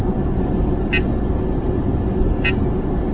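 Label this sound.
cargo van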